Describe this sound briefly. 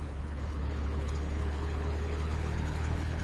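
Diesel engine of a Mercedes-Benz 1113 truck, fitted with a comb in the turbo, running on the road as heard from inside the cab.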